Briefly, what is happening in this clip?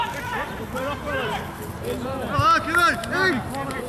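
Footballers shouting and calling to each other during play, several voices.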